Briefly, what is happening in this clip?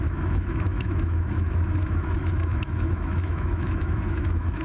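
Wind buffeting the microphone of a seat-post-mounted GoPro Hero 2 on a moving bicycle, with road noise from the tyres: a loud, steady low rumble that stays even throughout.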